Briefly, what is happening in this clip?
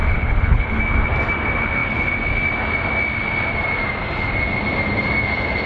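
Four General Electric CF6 turbofan engines of a Boeing VC-25A (747-200) on landing approach.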